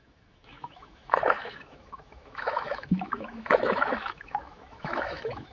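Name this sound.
bird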